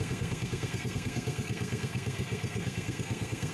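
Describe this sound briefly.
1981 Suzuki GS450L's air-cooled parallel-twin engine idling with a steady, even exhaust beat.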